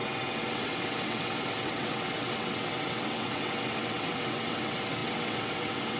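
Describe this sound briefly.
Metal lathe running at full spindle speed while a turning tool takes a light cut along a steel arbor. It is a steady machine whine with cutting noise underneath, and the cut throws stringy chips.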